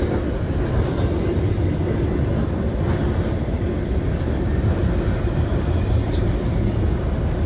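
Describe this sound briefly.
Freight cars rolling past at close range: a loud, steady rumble of steel wheels on rail, with a few scattered clacks over the rail joints.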